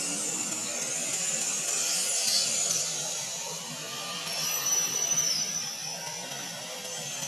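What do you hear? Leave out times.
Steady high-pitched buzzing of cicadas.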